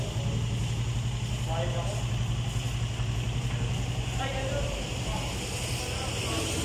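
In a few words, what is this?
scooter engine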